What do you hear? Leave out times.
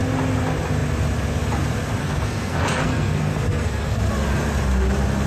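Diesel engine of a CAT hydraulic excavator running steadily at a low, even hum.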